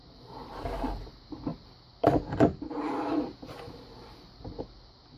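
Hard objects handled and set down on a wooden tabletop: a rustle, two sharp clacks in quick succession, a short scraping slide, and a lighter knock near the end.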